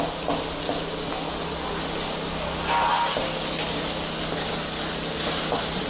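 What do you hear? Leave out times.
Diced bottle gourd sizzling in oil in a pan on medium flame, stirred with a wooden spatula that scrapes and taps against the pan now and then.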